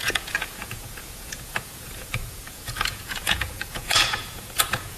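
Scattered light clicks and rustling as the plastic lower head piece of a Minn Kota trolling motor and its wiring are handled and fed together. Two sharper plastic clicks come in the second half.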